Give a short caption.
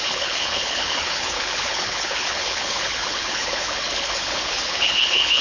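Steady rush of a stream.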